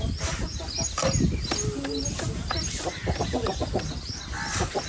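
Chickens clucking, with scattered short knocks and clicks.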